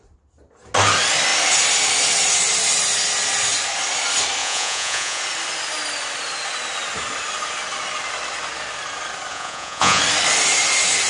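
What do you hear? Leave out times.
Electric sliding miter saw cutting a 45-degree angle into a block of scrap timber.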